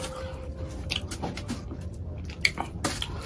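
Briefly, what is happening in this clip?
A person chewing chicken curry close to the microphone.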